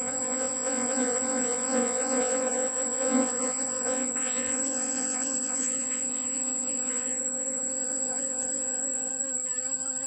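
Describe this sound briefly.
Wild honeybee buzzing in flight around a flower.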